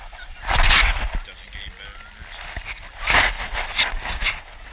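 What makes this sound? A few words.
water splashing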